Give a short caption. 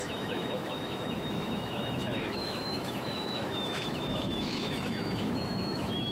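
Outdoor ambience: a steady background rumble with small birds chirping and calling in thin, high notes.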